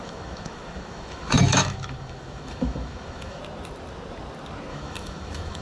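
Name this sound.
knock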